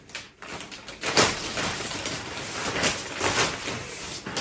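Plastic shopping bag rustling and crinkling in irregular bursts as a hand rummages inside it for the next item.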